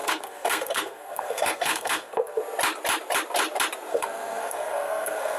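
Switch-adapted motorized Nerf blaster with a feeder motor and a flywheel launcher motor firing a fast, uneven string of about fifteen darts, each shot a sharp clack, over the steady whir of the motors. The shots stop about four seconds in while the motors keep whirring.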